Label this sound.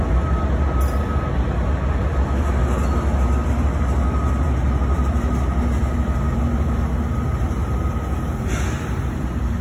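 freight train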